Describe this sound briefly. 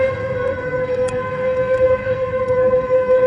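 Steam locomotive whistle blowing a series of blasts: long, long, short, long, the pattern sounded for a grade crossing. It grows fainter as the train moves away, with a fast regular clicking from the passing cars under the first part.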